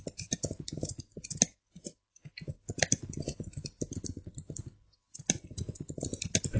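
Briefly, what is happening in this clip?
Computer keyboard being typed on, in runs of quick keystrokes broken by short pauses.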